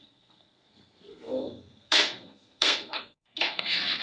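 Electric countertop blender switched on in short pulses: about four bursts in the second half, each starting sharply and dying away within about half a second.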